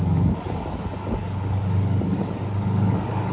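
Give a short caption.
Tuned Subaru Impreza WRX STI's turbocharged 2.5-litre boxer four approaching from a distance, its engine note growing steadily louder.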